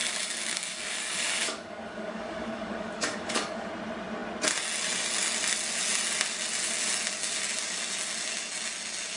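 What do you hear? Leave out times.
Hobart Handler 140 MIG welder welding steel.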